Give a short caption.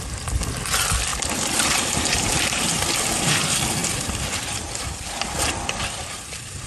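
Chicken pieces frying in masala in a clay pot, with scraping and stirring from a wooden spatula.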